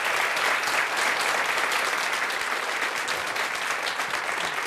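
Studio audience applauding steadily, many people clapping at once.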